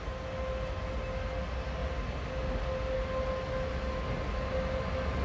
三貂嶺, 瑞芳區, New Taipei City - Train traveling through
Next to the tracks, Train traveling through, Zoom H4n+ Rode NT4
Ruifang District, New Taipei City, Taiwan, 21 November 2011, ~16:00